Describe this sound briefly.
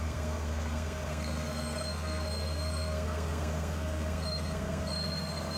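Bulldozer's diesel engine running steadily under load as it pushes sand and rock, with short high-pitched squeals of its steel tracks coming and going.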